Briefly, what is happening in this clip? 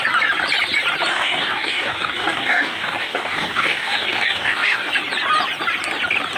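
A flock of young Sonali chickens, about 52 days old, chirping and clucking together, many short falling calls overlapping in a continuous chatter.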